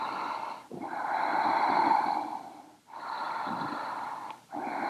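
A person breathing slowly and deeply in and out, about four airy breaths of a second to a second and a half each, with short pauses between them: deliberate deep breathing held during a yoga stretch.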